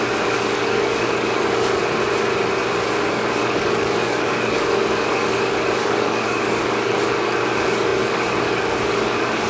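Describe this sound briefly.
A steady, unchanging machine-like drone, an even hum over a hiss.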